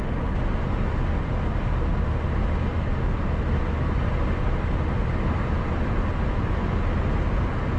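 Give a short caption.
Steady road and engine noise of a car cruising at highway speed, heard from inside the cabin as a constant low rumble with no changes.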